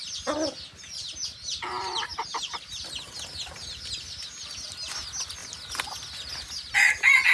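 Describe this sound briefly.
Junglefowl decoy roosters clucking a few times.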